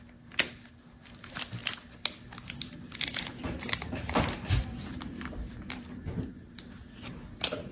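Foil wrapper of a Pokémon TCG Fusion Strike booster pack being torn open and crinkled by hand, in faint, irregular crackles.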